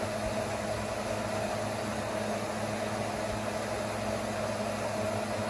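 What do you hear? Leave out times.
Steady room tone: an even hiss with a low, constant hum, no distinct events.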